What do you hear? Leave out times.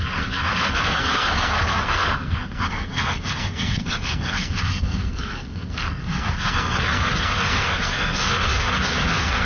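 A bristle shoe brush, wet with warm water and shoe-cleaning solution, scrubbing a sneaker's upper in circular motions.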